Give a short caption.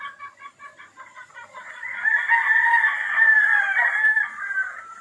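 Roosters crowing, with hens clucking in between.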